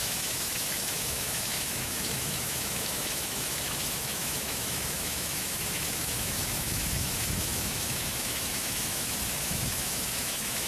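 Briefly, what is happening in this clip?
Heavy downpour: rainwater overflowing a full roof gutter and pouring off the eaves in a steady splashing sheet, with rain falling all around.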